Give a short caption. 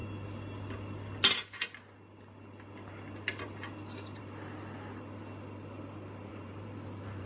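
Scattered small metallic clicks and taps of steel tweezers and small SMD connector parts handled on a work mat and a 3D-printed soldering template, over a steady low hum.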